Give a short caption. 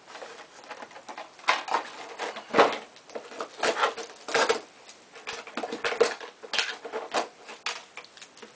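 Cardboard box and packaging being handled by hand: irregular rustling, scraping and tapping as the box flaps are worked open.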